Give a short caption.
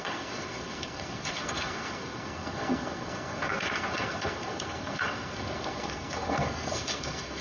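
2001 Toyota Sequoia plastic door trim panel being pressed onto the door, its clips snapping into place: a run of irregular clicks and knocks.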